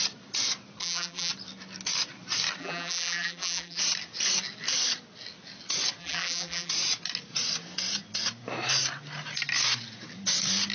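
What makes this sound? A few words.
spray can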